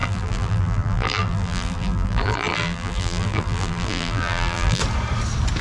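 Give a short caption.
Scattered metallic clinks and knocks as a Ford 8.8 rear axle housing is handled and shifted on its wooden block and steel jack stand, over a steady low background rumble.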